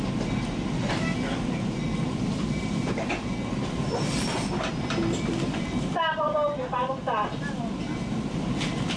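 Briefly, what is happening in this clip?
Metro-North Comet V commuter coach rolling slowly into a terminal platform, heard from inside: a steady low rumble of wheels and running gear with scattered clicks.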